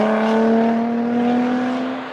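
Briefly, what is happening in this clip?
Lotus Exige 410 Sport's supercharged 3.5-litre V6 driven hard past the roadside. The revs climb and drop repeatedly through gear changes across several separate passes.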